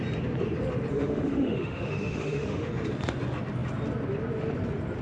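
A flock of Madrasi pigeons cooing, a steady low murmur of overlapping coos. A faint, high, fast-pulsing trill comes in about one and a half seconds in, and there is a single sharp click near the middle.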